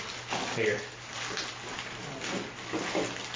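A brief spoken word, then quiet room sound with a few faint clicks and rustles.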